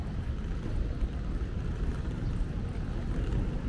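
Steady city street ambience with traffic rumbling past.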